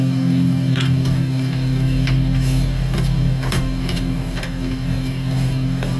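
Cardboard jigsaw puzzle pieces clicking and tapping against a tabletop as they are handled and put down. The clicks are scattered, the sharpest at the very start and about three seconds in, over a steady low drone.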